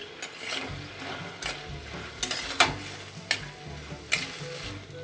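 Metal spatula stirring diced vegetables frying in oil in a stainless steel kadhai, the spatula scraping the pan and clinking against it about eight times.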